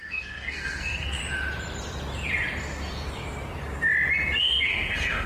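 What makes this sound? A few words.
bird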